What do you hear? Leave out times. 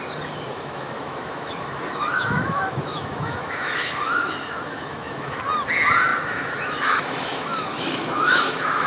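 A mixed flock of wild birds calling.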